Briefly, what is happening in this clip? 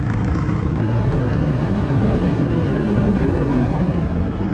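Harley-Davidson Ultra Classic's V-twin engine and loud exhaust under way on the road, with wind noise.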